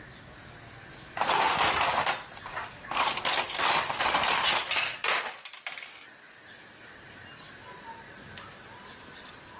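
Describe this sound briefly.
Crickets chirping steadily.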